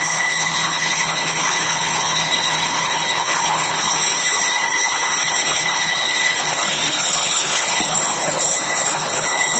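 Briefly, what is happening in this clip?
Deuron electric blender motor running steadily at full speed, grinding fresh mint and coriander leaves with lemon juice into a fine green chutney.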